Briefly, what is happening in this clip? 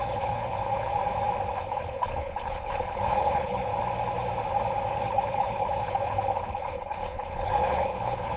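Turbocharged 1966 Austin-Healey 3000 MkIII rally car engine idling steadily, heard from inside the open cabin.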